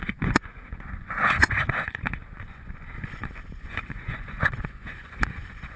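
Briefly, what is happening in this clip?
Wind rushing over an action camera's microphone while riding down a snowy slope, with the rough scrape and rumble of sliding over snow and scattered knocks and clicks from handling the camera.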